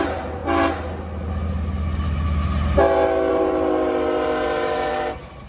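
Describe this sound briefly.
Diesel freight locomotives rumbling past while sounding multi-chime air horns: a short blast.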